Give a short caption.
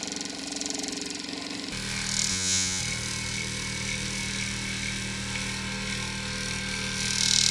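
3D-printed brushless DC motor running on its driver board: a steady electric whine and hum made of several fixed tones.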